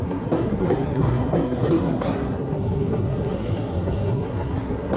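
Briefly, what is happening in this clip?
Freight cars (gondolas, a tank car, boxcars) rolling past over steady rail rumble.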